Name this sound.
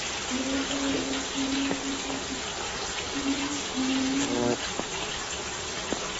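shower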